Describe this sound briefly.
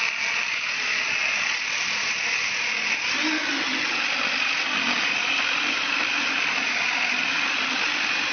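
Handheld electric drill spinning a homemade drum of stacked discs against a rusty flat steel bar, scouring off the rust: a steady high whine over a scratchy grinding hiss.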